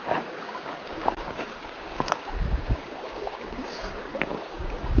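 Small creek running over stones, a steady rush of water, with scattered light clicks and a couple of spells of dull low thumps around the middle and near the end.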